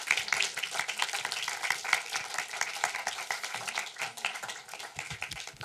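Audience applauding: many hands clapping irregularly, thinning out near the end.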